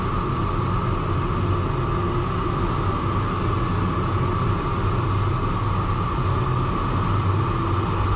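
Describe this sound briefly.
Steady rush of air around a DG303 glider's canopy, heard from inside the cockpit, low and dense.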